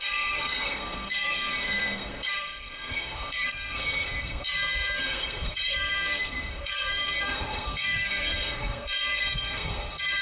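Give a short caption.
Steam locomotive No. 12 hissing steam.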